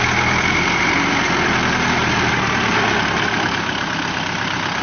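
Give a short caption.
Kubota compact tractor's diesel engine running steadily as it drives a rear rotary tiller through a flooded, muddy paddy, with a high whine above the low engine note.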